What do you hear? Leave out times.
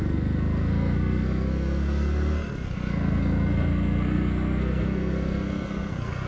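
Motorcycle engine running as the bike is ridden along, heard from the rider's own bike.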